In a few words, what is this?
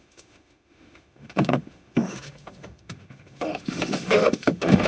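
keys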